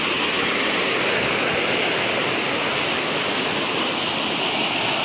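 Steady rushing of fast-flowing muddy floodwater.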